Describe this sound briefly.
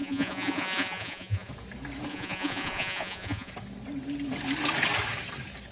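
LG 18 kg washing machine on its rinse cycle, agitating the load in water.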